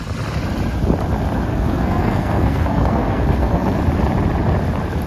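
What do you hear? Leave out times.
Wind buffeting the microphone.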